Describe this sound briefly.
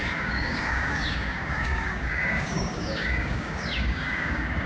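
Crows cawing again and again outdoors, mixed with another bird's high, quickly falling calls, over a low steady rumble.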